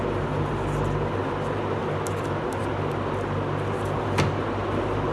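Steady low hum and hiss of background noise, with faint small clicks and one sharper tap about four and a half seconds in from hands handling a plastic doll and its dress.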